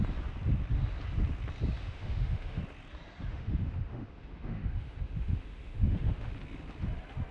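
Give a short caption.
Mountain bike descending a forest singletrack, heard from a helmet-mounted camera: wind buffeting the microphone in uneven gusts over the rolling of tyres on gravel and dirt, with frequent sharp knocks and rattles from the bike over bumps.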